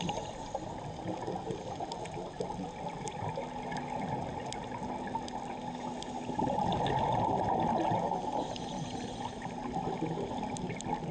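Underwater sound of a scuba diver's exhaled bubbles gurgling out of the regulator, loudest in one long exhale about six and a half seconds in, with scattered sharp clicks and a faint steady hum in between.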